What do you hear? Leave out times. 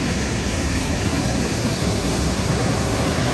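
Steady rushing roar of a waterfall on a creek.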